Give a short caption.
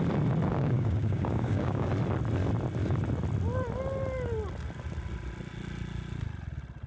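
Honda motocross dirt bike engine running under way, with wind on the handlebar-mounted phone's microphone.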